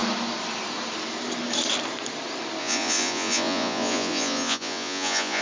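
Light clicks, taps and rustling from wires and a small hand tool being handled, with a few sharp ticks scattered through.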